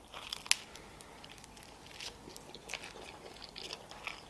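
A bite into a slice of Caesar pizza with lettuce, then chewing: quiet, scattered crunches and clicks, the sharpest just under a second in.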